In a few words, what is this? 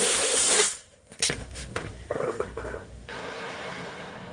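air blow gun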